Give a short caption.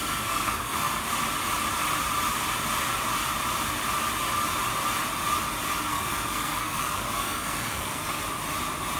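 Jonsen Sander SD300-WJS+3D wet deburring machine running steadily, its planetary disc brush heads spinning over the conveyor.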